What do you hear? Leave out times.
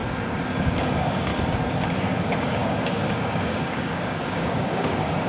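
Steady whirring machinery noise in an aircraft hangar.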